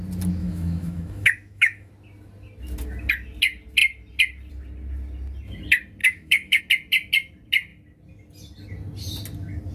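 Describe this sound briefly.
Caged yellow-vented bulbul singing: short, loud bubbling phrases repeated over and over, with sharp clicky notes between them.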